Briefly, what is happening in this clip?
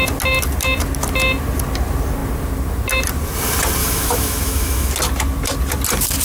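Cash machine keypad beeping as buttons are pressed.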